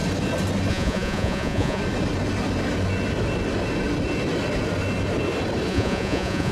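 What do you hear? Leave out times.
Covered hopper cars of a freight grain train rolling past.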